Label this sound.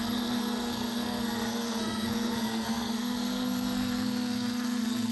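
quadcopter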